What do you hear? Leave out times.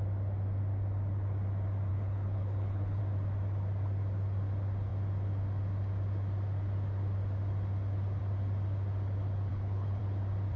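ATR 72 turboprop heard from inside the cockpit in cruise: a steady, loud low drone from the propellers and engines under a constant rushing noise.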